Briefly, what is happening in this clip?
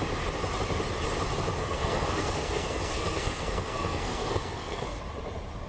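Indian Railways passenger coaches rolling past at speed: a steady rumble and rattle of wheels on the rails.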